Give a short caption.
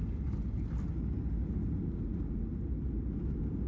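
Cabin noise of a Boeing 737-800 landing and rolling out.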